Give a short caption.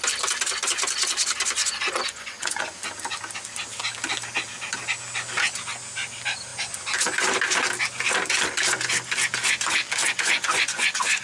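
Small terrier panting fast and hard as it splashes in and noses and paws at a plastic bucket of water.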